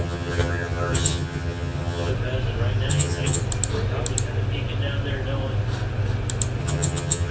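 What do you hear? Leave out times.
Computer keyboard typing and mouse clicking in short irregular bursts, quiet, over a low steady hum.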